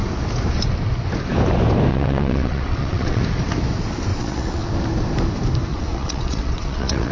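Wind buffeting the microphone over the low rumble of a mountain bike's tyres rolling on a gravel path, with scattered small clicks and rattles from the bike and loose stones.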